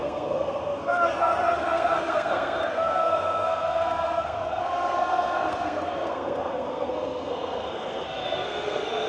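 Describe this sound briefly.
Packed football stadium crowd chanting and singing in unison, a dense mass of voices.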